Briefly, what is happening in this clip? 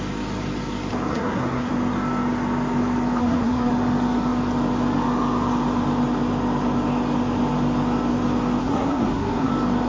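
Steady machine hum.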